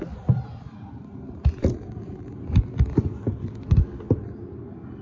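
Handling noise from a phone being picked up and set back down on a kitchen counter: a dozen or so irregular knocks and dull low thuds, the loudest about one and a half, two and a half and three and a half seconds in.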